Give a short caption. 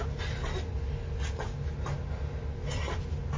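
Feet tapping and scuffing on a foam exercise mat during plank jacks.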